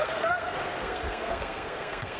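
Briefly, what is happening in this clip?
A basketball bouncing on a hardwood court, a handful of separate knocks, over the steady murmur of an arena crowd.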